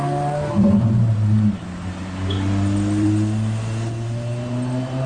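Porsche 718 Cayman GT4's flat-six engine running with its pitch slowly rising as it gathers revs. A louder rev comes about half a second in and cuts off sharply a second later.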